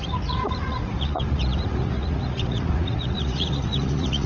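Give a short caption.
Newly hatched chicks peeping: many rapid, high-pitched, falling cheeps, with the broody hen giving short clucks now and then.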